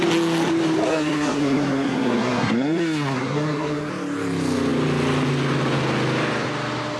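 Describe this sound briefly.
Race car engines revving hard and accelerating through the gears, the pitch climbing and dropping sharply at each change, beginning with a classic open-wheel single-seater race car passing.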